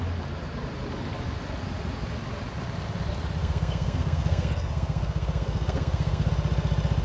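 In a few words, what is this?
scooter engine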